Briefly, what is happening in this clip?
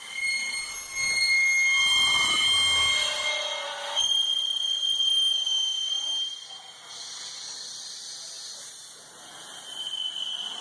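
Voortman V630 CNC beam drill boring into a steel beam.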